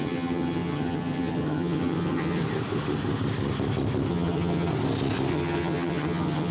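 Several sports cars, among them a first-generation Mazda RX-7, driving slowly past one after another with their engines running. The engine pitch rises and falls as they rev, a little louder around the middle.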